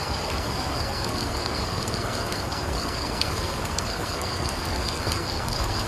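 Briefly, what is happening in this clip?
Night forest ambience.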